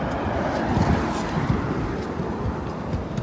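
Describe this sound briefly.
A car driving past.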